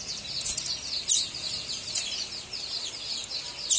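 Red canary singing: a fast, continuous twittering trill of short falling notes, with two sharper, louder chirps, one about a second in and one near the end.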